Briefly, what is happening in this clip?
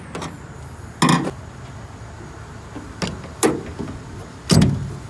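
Handling sounds as a black plastic rod-holder bracket is worked with a screwdriver on an aluminum jon boat.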